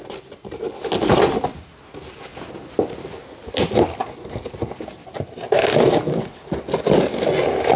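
Scissors slitting the packing tape along the top seam of a cardboard box, with the tape tearing and crinkling in irregular bursts that come thicker and louder in the second half.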